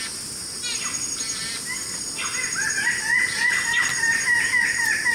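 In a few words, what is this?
bird-of-paradise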